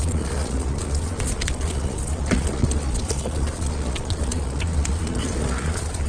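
Snowboard bindings being strapped in: faint irregular plastic clicks and ticks, with one sharper click about two and a half seconds in, over a low steady rumble.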